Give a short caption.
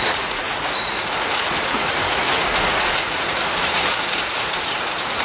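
Yakitori skewers of meat and leek sizzling on a tabletop grill: a steady hiss with scattered pops and crackles of fat, and a few sharp clicks as the bamboo skewers are turned.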